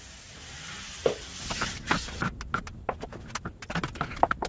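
A wide putty knife working drywall tape and joint compound along a wall seam: a faint scraping hiss at first, then a run of quick small clicks and scrapes as the blade is pulled along.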